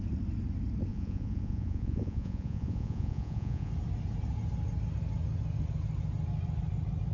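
A pickup truck's engine idling, a steady low rumble.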